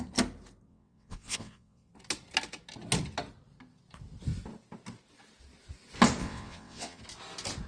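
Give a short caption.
Irregular knocks, clunks and rattles from a wooden folding attic ladder and other things being handled.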